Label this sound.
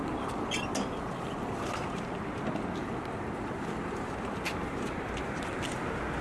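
traffic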